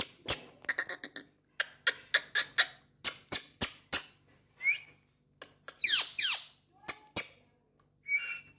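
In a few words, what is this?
parakeet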